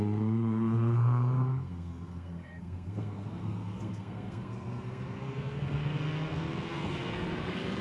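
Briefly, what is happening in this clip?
Renault Clio Sport rally car's four-cylinder petrol engine revving hard as it drives the stage, its pitch climbing and falling again and again with gear changes.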